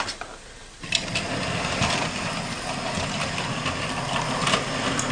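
Hornby K1 OO-gauge model locomotive running with a train of wagons: a steady motor whirr with the wheels rattling over the track, starting about a second in.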